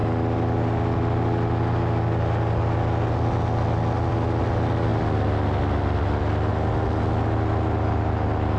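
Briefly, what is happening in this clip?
Engine of a light propeller aircraft running steadily.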